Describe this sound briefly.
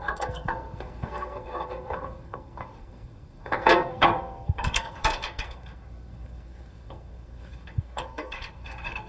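Ratchet wrench clicking in three runs of rapid clicks as nuts are run onto the steel bumper-bracket bolts.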